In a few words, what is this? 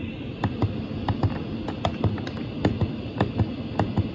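remote control buttons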